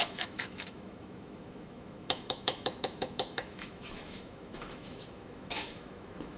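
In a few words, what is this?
spoon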